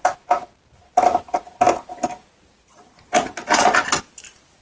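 Plastic parts of a Pelco dome security camera clicking and rattling as its inner camera module is handled and worked loose from the housing. The clicks come in three short clusters.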